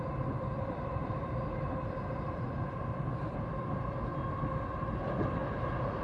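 Steady running noise heard from inside a moving vehicle: a low rumble with a steady high whine over it.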